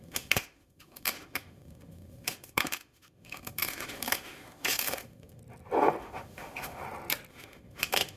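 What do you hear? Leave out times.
Tech Deck fingerboard being flicked and landed on a hard counter: an irregular string of sharp clacks and taps from the board and its small wheels, with short stretches of scraping or rolling between them.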